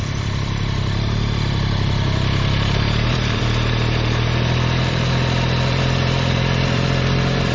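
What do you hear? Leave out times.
2022 Yamaha XSR900's inline three-cylinder engine through its stock exhaust, heard from a rear-mounted camera while riding. It fades in, runs at a steady pitch.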